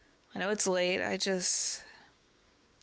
Speech > Solo speech
“If You’re Still Listening” (romantic / vulnerable / soft love confession)
A quiet, emotional love confession delivered like a late-night voice message. Ideal for romantic performances, soft narration, or poetic audio storytelling. Script: Hey. I don’t know if you’ll even hear this. I know it’s late. I just… I was walking home, and I passed that corner café—the one you liked, with the string lights that never quite worked. And for a second, it felt like you might be around the corner. Like I’d turn and see you there, looking surprised. Laughing. I don’t know what we were, or what we’re supposed to be now. But I miss you. Not in that desperate, please-come-back way. Just… I miss the way you saw the world. I miss how quiet felt full with you around. I don’t need you to say anything. I’m not expecting anything. But if you’re still listening… Just know: You mattered. You still do.